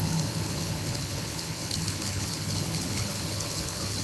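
Adai batter frying in oil on a hot dosa griddle: a steady sizzle with scattered small crackling pops.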